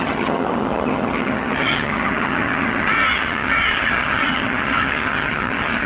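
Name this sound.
crow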